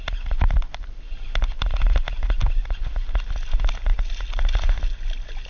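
Water splashing as a hooked bass thrashes in surface weeds, strongest about halfway through, over many irregular sharp clicks and knocks.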